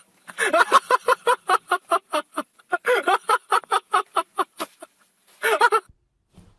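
A cat giving a rapid run of short, repeated calls, about five a second, then a brief final burst near the end.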